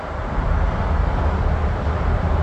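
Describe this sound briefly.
Jet airliner's engines rumbling steadily as it climbs away after takeoff.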